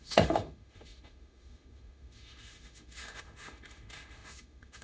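A short thump about half a second in, then soft rustling of construction paper as a glued strip is curled into a ring for a paper chain.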